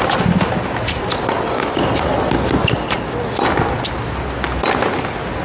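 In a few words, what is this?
tennis ball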